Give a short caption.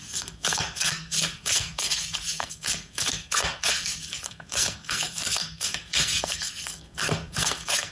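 A deck of tarot cards being shuffled by hand.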